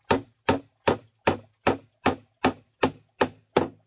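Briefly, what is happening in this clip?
Small hammer striking wooden boards while building a nest box.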